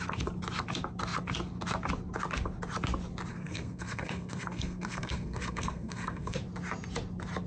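Playing cards dealt one at a time off the deck onto a reading mat: a quick, irregular run of soft taps and slides, two or three a second, as each card is laid down.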